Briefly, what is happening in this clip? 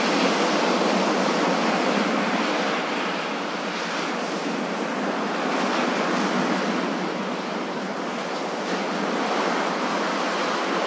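Ocean surf washing onto a beach.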